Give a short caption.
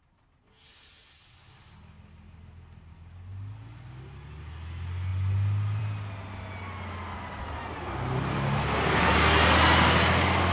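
Drive-by of a Leyland National Mk1 bus with its Leyland 0.510 8.2-litre fixed-head turbodiesel.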